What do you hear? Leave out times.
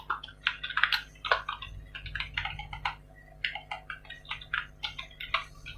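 Typing on a computer keyboard.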